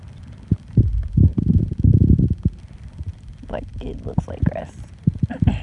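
Low muffled knocks and rumbles of a handheld phone being moved and brushed close to the ground, with faint murmured speech in the second half.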